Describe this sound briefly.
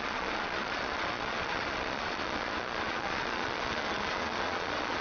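A passing offshore patrol vessel: a steady rush of engine noise and bow wash, slowly growing louder as the ship draws closer.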